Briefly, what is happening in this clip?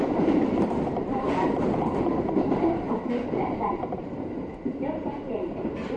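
JR 701-series electric train running, heard from inside the car.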